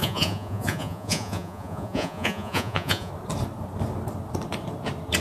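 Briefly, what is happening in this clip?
Close-up chewing of saucy beef steak held in the fingers.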